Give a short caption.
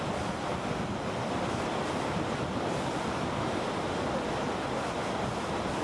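Airbus A330-300's Rolls-Royce Trent 700 turbofans: a steady rushing jet noise.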